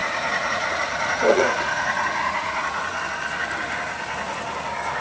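HO scale model train running along the layout track, a steady rolling hum, with a brief louder sound about one and a half seconds in.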